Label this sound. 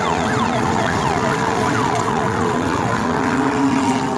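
4x4 truck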